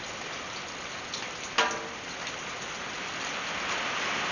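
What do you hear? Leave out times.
Steady rain on a tin roof, an even patter.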